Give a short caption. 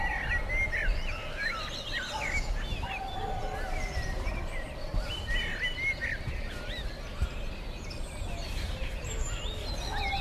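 Forest bird chorus: many birds chirping and singing at once, with some lower, sliding whistled calls among them.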